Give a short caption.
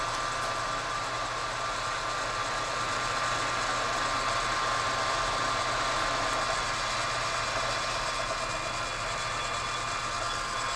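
Metal lathe running under power, its four-jaw chuck spinning while the tool turns a shaft down toward a 0.75-inch diameter. The sound is a steady hum with a constant whining tone.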